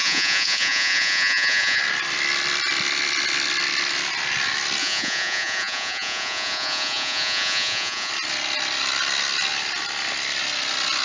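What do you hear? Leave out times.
Corded electric horse clippers running with a steady buzz as they shave a horse's coat.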